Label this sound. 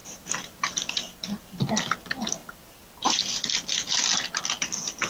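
handling noise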